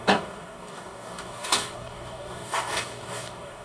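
A sharp knock as a wooden drawer is set down on a surface, followed by a few fainter knocks and handling sounds over a low room hum.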